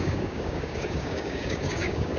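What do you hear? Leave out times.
Freight train of boxcars rolling slowly past: a steady rumble of steel wheels on rail, with scattered clicks.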